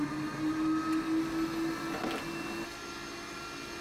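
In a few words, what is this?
electric motor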